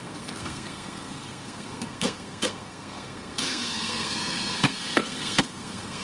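Makita 40V cordless hammer drill (HP001G) turning a 300 mm earth auger into hard, compacted soil. The motor starts about three and a half seconds in and runs for about two seconds with a wavering whine, held at low speed on the variable-speed trigger under heavy load, with three sharp knocks while it runs. Two sharp knocks come before it starts.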